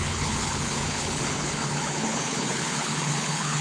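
DJI Mavic Pro's internal processor cooling fan running steadily, an even hiss with a low hum: the fan is working.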